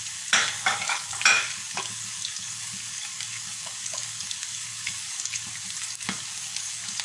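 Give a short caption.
Potato balls deep-frying in hot oil, a steady sizzle with fine crackling.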